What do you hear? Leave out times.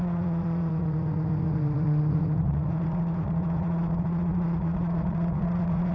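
Suzuki GSX-R1000's inline-four engine under way on a winding road, running at steady mid revs.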